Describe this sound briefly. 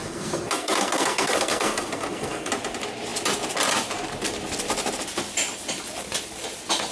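A cleaning sheet and cloth wiping and scrubbing kitchen surfaces, the wall by the stove and a stainless steel sink, in irregular scratchy strokes.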